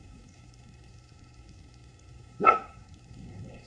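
A dog barks once, sharply, about two and a half seconds in.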